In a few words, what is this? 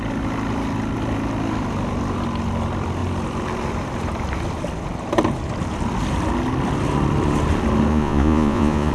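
boat motor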